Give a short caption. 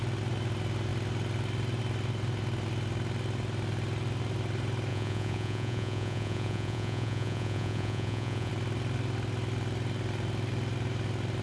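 Small Tohatsu outboard motor running steadily at cruising speed, pushing a pipe raft across the water.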